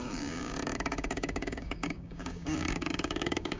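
Ratchet wrench clicking rapidly as it turns a cap-type oil filter wrench on a Ford 3000 tractor's spin-on oil filter, in two runs of quick clicks, after one sharp click at the start.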